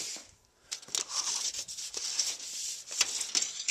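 Carpet and its padding rustling and crackling as they are handled, with many sharp clicks and short scrapes.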